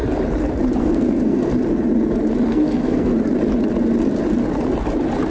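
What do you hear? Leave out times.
Steady rush of wind on the microphone mixed with the rumble of bicycle tyres rolling along a boardwalk deck, a loud, even noise with no breaks.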